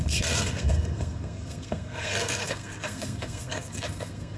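Trading cards being gathered and slid against each other and across a wooden tabletop: a rubbing scrape about half a second in and a softer one around two seconds in.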